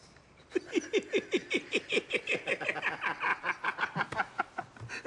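Two men laughing together, a rapid run of 'ha-ha' pulses, about six or seven a second, that starts suddenly about a second in.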